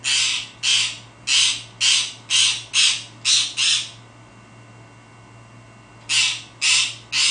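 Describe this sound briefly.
Pet green parakeet barking.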